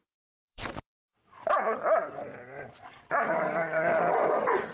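German Shepherd dogs barking and yipping, starting about one and a half seconds in, then a longer drawn-out cry of wavering pitch.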